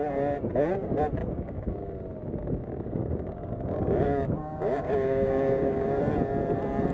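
Onboard 50cc two-stroke minibike engine racing on a dirt track. It revs up and down in quick swings at first, drops lower through the middle, then climbs and holds a steady higher pitch for the last couple of seconds.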